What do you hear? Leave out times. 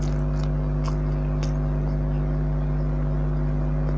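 Close-up chewing and biting into a soft, cream-filled bun.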